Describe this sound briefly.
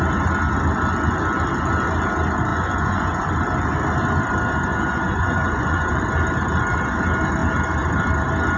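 Truck's diesel engine idling steadily, heard from inside the cab, while a container freight train runs past at a level crossing.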